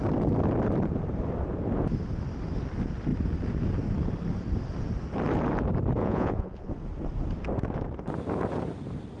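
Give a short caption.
Wind rushing over the camera microphone of a paraglider in flight, gusting.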